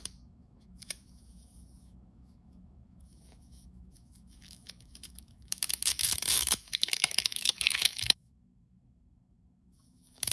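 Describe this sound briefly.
Glossy plastic film wrapper being peeled and torn off an L.O.L. Surprise blind ball, crinkling, in two loud bouts.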